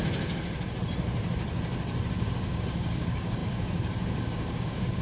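Truck engine idling steadily, a low even hum with no change in speed.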